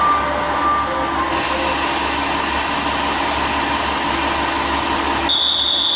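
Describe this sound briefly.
JR KiHa 47 diesel railcar idling at a station platform: a steady low engine hum.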